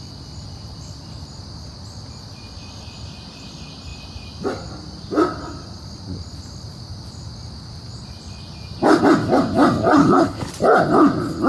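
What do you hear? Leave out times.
A German Shepherd barking at deer.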